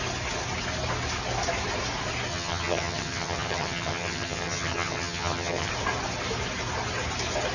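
Steady rushing and trickling of aquarium water, with a faint low hum underneath.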